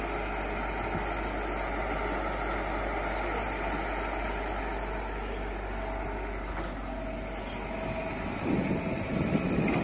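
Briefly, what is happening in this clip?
Komatsu PC71 hydraulic excavator's diesel engine running steadily as it digs.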